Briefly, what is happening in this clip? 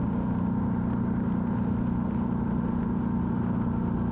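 Yamaha MT-07's parallel-twin engine running steadily at cruising speed, heard from a camera mounted on the motorcycle, with road and air noise.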